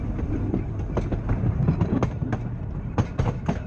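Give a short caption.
Open-topped Blackpool Boat tram car 606 running along the track: a steady low hum from its motors and running gear under a rattling clatter, with irregular sharp clicks of the wheels over rail joints.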